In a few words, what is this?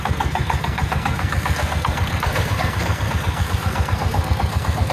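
diesel engine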